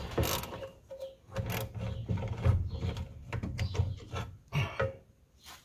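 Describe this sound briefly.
Irregular metal clicks and scrapes as the recoil-starter flywheel cover is worked loose and lifted off a rusty 1968 JLO Rockwell 292 two-stroke snowmobile engine.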